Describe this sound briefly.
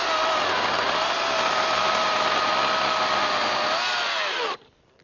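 Echo DCS-5000 56V battery chainsaw cutting through a log, a steady electric motor whine under the chain noise.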